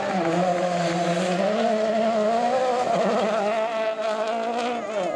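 2011 Ford Fiesta RS WRC rally car's 1.6-litre turbocharged four-cylinder engine held at high revs as the car slides through a loose gravel corner, its pitch wavering, dipping briefly and climbing again near the end, with tyres scrabbling on the gravel.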